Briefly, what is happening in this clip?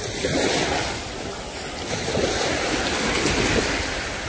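Small surf breaking and washing up on a sandy beach, with wind buffeting the microphone.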